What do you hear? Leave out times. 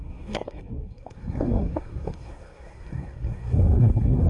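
Wind rumbling on an action camera's microphone.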